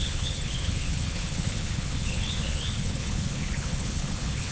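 Insects droning steadily in a high, even buzz, with a few short chirps about a second apart early on and again near the middle.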